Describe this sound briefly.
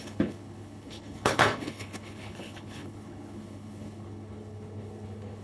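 Metal fork clinking and tapping against a stainless steel counter while crimping shut the edges of puff-pastry pockets: about a dozen sharp, irregularly spaced clicks, with a steady low hum underneath.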